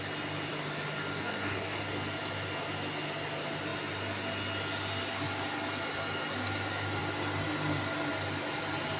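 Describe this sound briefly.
Steady whir of rack-mounted server cooling fans: several fixed tones over a dense hiss.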